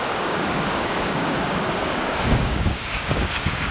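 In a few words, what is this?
ocean surf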